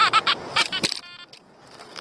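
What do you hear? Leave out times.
Metal detecting pinpointer giving two short high beeps.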